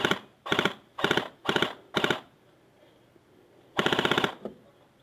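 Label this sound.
airsoft rifle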